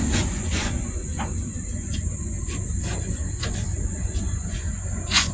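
Insects chirring in a steady, high-pitched trill, over a low rumble, with a few light clicks and one sharper click about five seconds in.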